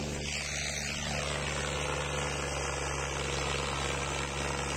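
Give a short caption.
Massey Ferguson 240 tractor's three-cylinder diesel engine running steadily while pulling a trolley heavily loaded with sugarcane.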